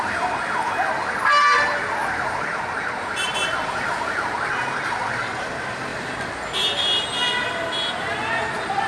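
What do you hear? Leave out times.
Emergency vehicle siren wailing over city traffic noise.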